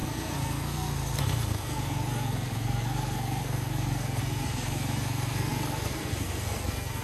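Motorcycle engine running steadily under way, heard from the rider's seat, with a brief change in the engine note about one and a half seconds in.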